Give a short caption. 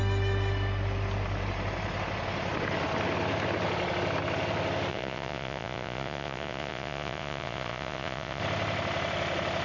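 Engine of a compact tracked loader (Toro Dingo mini skid steer) running steadily while it carries and pushes logs.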